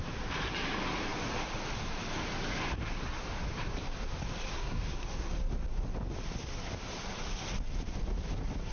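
Category 4 hurricane winds blowing hard and buffeting the microphone in a loud, continuous rush that swells and eases with the gusts.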